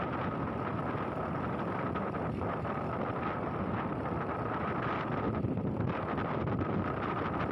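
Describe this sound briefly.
Motor vehicle running steadily while moving along a road.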